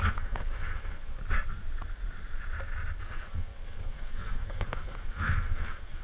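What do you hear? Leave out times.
Skis swishing and scraping through soft, churned snow on a downhill run, over a steady low rumble of wind on the microphone, with a few sharp clicks from the skis or poles.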